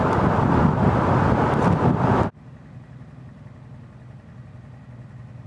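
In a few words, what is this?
ATV engine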